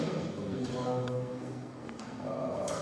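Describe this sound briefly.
A man's voice, low and indistinct.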